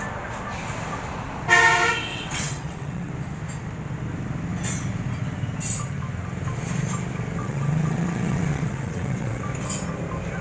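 A vehicle horn toots once, briefly, about two seconds in, over a steady low rumble.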